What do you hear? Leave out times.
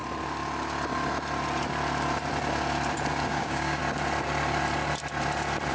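Engine of an open side-by-side utility vehicle running at a steady pitch as it drives along, with small rattles and knocks.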